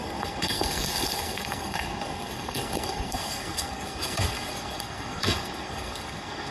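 Footsteps on loose shale, then a few sharp knocks and clinks of shale slabs against rock as they are worked loose from a rock face. The two loudest knocks come about four and a half and five and a half seconds in.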